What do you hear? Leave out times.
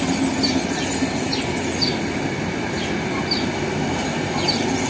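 RegioJet passenger coaches rolling past with a steady rumble of wheels on rails.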